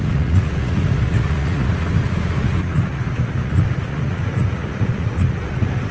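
Inside a car's cabin while driving through heavy rain and floodwater: a steady hiss of rain and water spray over the low hum of the car's engine. A faint high tick repeats a little more than once a second.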